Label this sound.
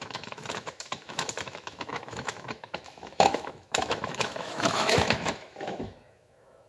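plastic bag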